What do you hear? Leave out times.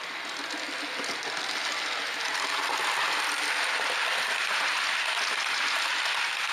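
HO-scale model passenger train passing close by on the adjacent track, its wheels clattering over the rail joints.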